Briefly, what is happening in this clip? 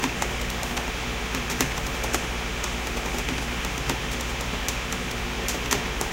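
Computer keyboard typing: quick, irregular key clicks, fairly faint, over a low steady hum.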